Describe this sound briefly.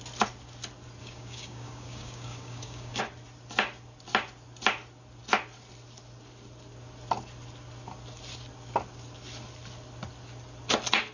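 Chef's knife slicing sweet peppers on a plastic cutting board.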